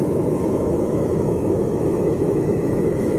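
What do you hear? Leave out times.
Propane burner of a homemade foundry furnace running with the gas turned all the way up: a steady, loud rush of flame, with a few faint clicks.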